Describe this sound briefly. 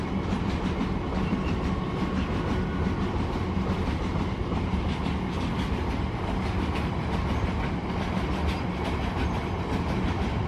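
Long freight train of open-top steel wagons running past at speed: a steady, loud rumble and clatter of wheels over the rail joints.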